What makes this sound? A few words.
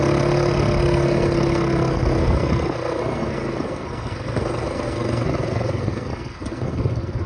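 ATV engine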